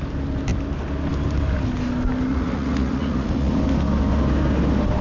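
A steady low rumble with a faint humming tone, growing slowly louder, and one short knock a little after two seconds in.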